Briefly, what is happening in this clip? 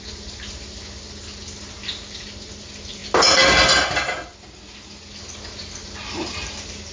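Kitchen utensils and cookware being handled: a few light clicks of a knife.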